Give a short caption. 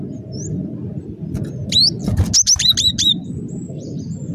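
Cinereous tit (glatik batu) calling actively.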